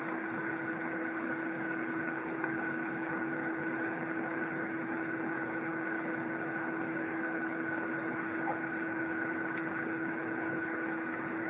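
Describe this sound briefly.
Boeing 737's jet engines at taxi idle, heard inside the cabin over the wing: a steady rush with an even, high whine.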